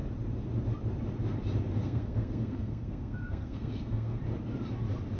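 Kintetsu 5800 series electric train running at speed, a steady low rumble of wheels and traction gear heard from inside the car, with a few brief faint squeals.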